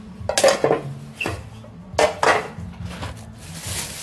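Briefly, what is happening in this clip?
Metal pots and dishes clattering as they are handled on a wooden table, with a run of sharp knocks and clinks.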